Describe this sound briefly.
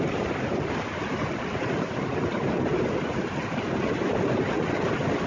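Steady rush of water as a sailing yacht's hull cuts through the sea and churns its wake, with wind buffeting the microphone.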